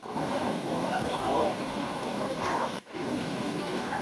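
Background chatter of many people's voices over running and sloshing stream water at a crowded swimming spot, broken by two brief cut-outs, one just after the start and one about three seconds in.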